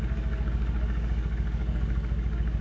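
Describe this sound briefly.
Mercedes-AMG GT R's twin-turbo V8 idling at its exhaust.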